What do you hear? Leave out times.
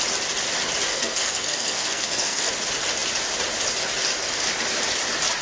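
Half-inch hail falling steadily on a concrete patio and a glass-topped table: a dense, even rattle of countless small impacts.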